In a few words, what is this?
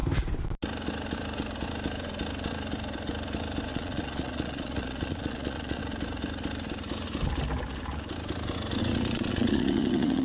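motorcycle engine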